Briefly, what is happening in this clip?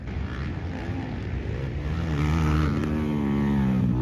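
Motocross dirt bike engines revving hard on a dirt race track, the engine notes climbing and dropping in pitch as the bikes accelerate, shift and pass. The sound breaks off abruptly several times where the footage is cut together.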